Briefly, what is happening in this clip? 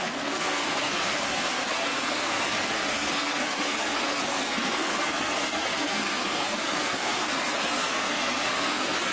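A shallow rocky creek running over stones and small cascades: a steady, even rush of water.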